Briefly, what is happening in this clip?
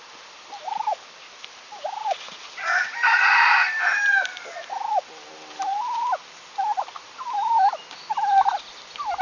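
Farmyard poultry calling: a run of short clucking calls throughout.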